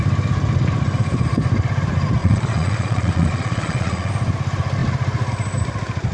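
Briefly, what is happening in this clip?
Motorcycle engine running steadily while the bike is ridden, heard from the rider's seat.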